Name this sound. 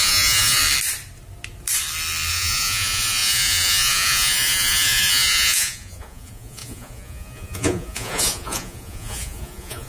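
hair trimmer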